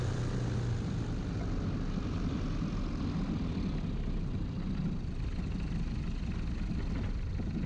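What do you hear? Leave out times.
Kitfox light aircraft's Rotax engine and propeller running steadily at low power while taxiing on a grass strip: an even drone with a low hum.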